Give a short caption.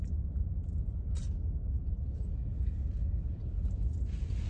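Steady low rumble inside a parked car's cabin.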